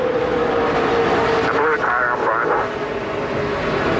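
NASCAR Cup stock cars' V8 engines running at speed, one steady engine note falling slowly in pitch over the first two seconds.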